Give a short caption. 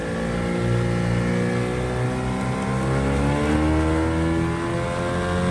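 Outboard motor driving a small aluminium jon boat. It runs steadily.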